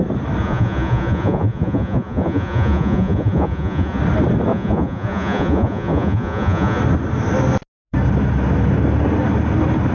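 Moving vehicle's steady low road and engine rumble, heard from inside while driving. The sound cuts out completely for a moment about seven and a half seconds in.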